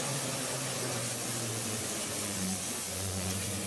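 Vintage steam-wagon bus approaching at low speed, giving a loud, steady hiss with a low hum beneath it.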